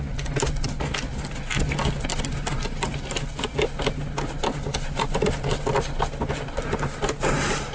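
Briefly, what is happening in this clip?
A hand screwdriver driving a screw into the mounting frame: quiet, irregular small clicks and scrapes over a steady low hum.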